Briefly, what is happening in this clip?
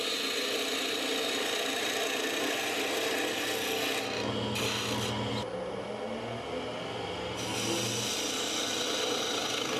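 Turning tool cutting into a spinning blank of dense green arbutus on a wood lathe, a steady scraping hiss of steel on wood over the lathe's hum.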